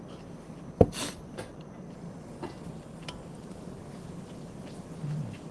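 Aluminium camping mug set down on a wooden counter with a sharp knock about a second in, followed by a brief hiss. A few light clinks follow as chopsticks work in the metal mug.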